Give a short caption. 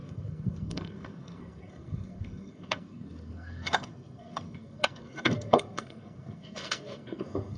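Scattered light metal clinks and knocks, about a dozen spread irregularly, as a motor tricycle engine's alternator cover and parts are handled.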